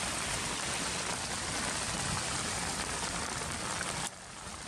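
Steady rush of water from a storm-swollen river, with a drain outflow gushing into the muddy current. About four seconds in, the rush cuts off sharply and goes on quieter and more even.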